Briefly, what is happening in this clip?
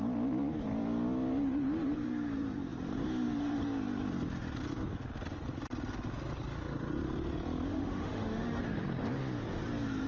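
KTM 350 SX-F single-cylinder four-stroke motocross engine under hard riding, its pitch rising and falling again and again as the throttle is opened and closed.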